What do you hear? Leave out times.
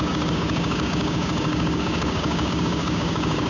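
Yamaha WR450F's single-cylinder four-stroke engine idling steadily.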